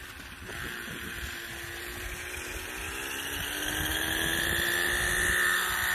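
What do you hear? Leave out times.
O.S. .55 HZ-R two-stroke glow engine of a nitro RC helicopter, fitted with a tuned pipe, running loudly.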